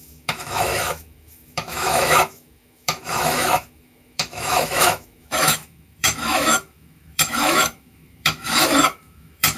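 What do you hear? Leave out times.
A hand file rasping back and forth along the rusty steel blade of a pair of old handmade scissors, scraping off the rust.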